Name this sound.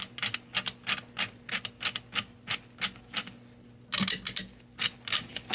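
pipe wrench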